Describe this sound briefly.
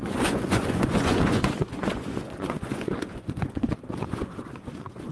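Footsteps with rustling and knocking from a camera being carried, irregular and uneven, with some wind rumble on the microphone.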